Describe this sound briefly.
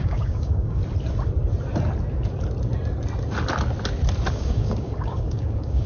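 Wind buffeting the microphone in a steady low rumble, with small waves lapping at the lake's edge and scattered light clicks and taps.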